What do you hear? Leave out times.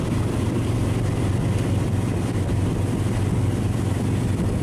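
Motorboat engine speeding up as it pulls a towable tube.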